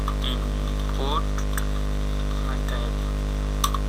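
Steady low electrical mains hum from the recording setup, with a faint murmuring voice now and then and a single sharp click near the end.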